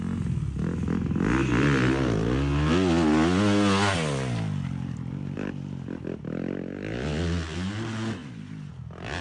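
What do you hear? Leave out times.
A motocross bike engine revs hard around a dirt track, its pitch climbing and dropping again and again as the rider goes through the gears and rolls off the throttle.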